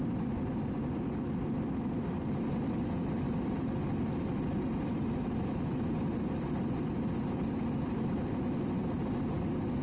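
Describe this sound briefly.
Scania R580's V8 diesel engine running at a steady speed, heard up close beside the chassis, with no change in pitch or revs.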